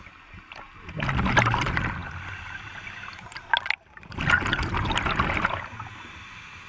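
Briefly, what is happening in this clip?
Scuba regulator exhaust bubbles heard underwater.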